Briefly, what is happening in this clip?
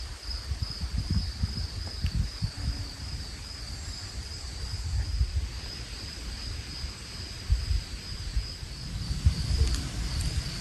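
Insects trilling steadily in one high, even pitch, with a low rumbling noise that comes and goes underneath.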